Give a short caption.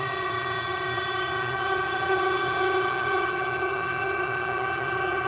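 Electric hydraulic power unit of a 20,000 lb Zwack F-20 upender running under load as the table tilts up: a steady whining hum that holds an even pitch and level.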